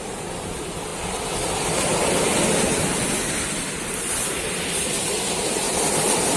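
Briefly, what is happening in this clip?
Sea waves breaking against the sea wall below the promenade.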